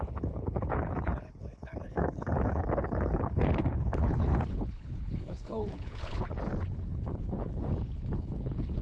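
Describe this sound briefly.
Strong wind buffeting the microphone, a loud rushing that rises and falls in gusts.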